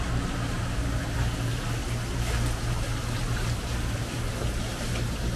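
A steady low engine hum under an even hiss of outdoor noise.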